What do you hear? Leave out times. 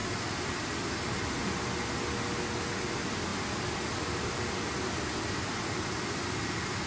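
Steady machine noise of a French fries production line running: motors, blower fans and water together make an even hiss, with a few faint steady whines.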